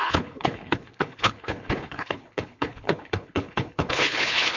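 A yell cuts off a moment in, then rapid repeated banging blows, about five a second, as food is smashed on a table, with a burst of crashing noise near the end.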